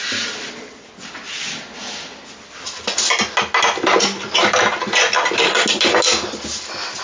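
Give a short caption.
A cloth rag rubbing wood finishing oil into a wooden tabletop in quick, repeated back-and-forth strokes.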